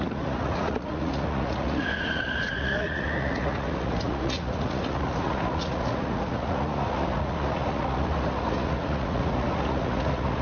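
Steady street traffic noise, a continuous low rumble of road vehicles, with a brief high-pitched tone about one and a half seconds in.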